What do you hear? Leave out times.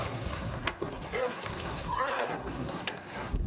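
Water splashing and sloshing as a landing net is dipped into a net pen of steelhead and lifted out streaming water, with fish thrashing at the surface.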